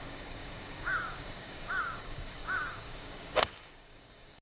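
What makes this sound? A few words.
crow, golf club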